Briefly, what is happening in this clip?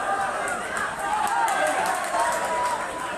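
Boxing crowd shouting and calling out, many voices overlapping at once.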